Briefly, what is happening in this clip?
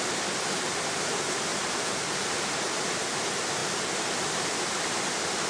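Waterfall: a loud, steady rush of white water pouring over a rock ledge, unchanging throughout.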